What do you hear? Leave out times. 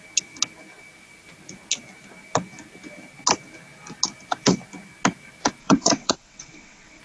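Typing on a computer keyboard.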